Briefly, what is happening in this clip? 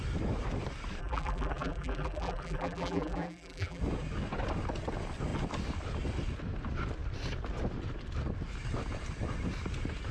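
Mountain bike descending a rough trail: tyres rumbling over dirt and rock and the bike rattling on the bumps, with wind buffeting the microphone.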